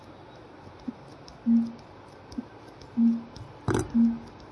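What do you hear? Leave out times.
Oppo Reno 8 5G's vibration motor buzzing in short low pulses, over a dozen at irregular intervals, each one the haptic confirmation of a finger touch as the in-display fingerprint sensor records a new fingerprint.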